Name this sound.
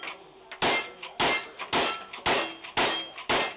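gunshot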